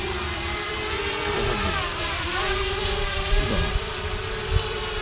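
Small quadcopter drone hovering overhead, its propellers giving a steady whine that wavers in pitch as it moves.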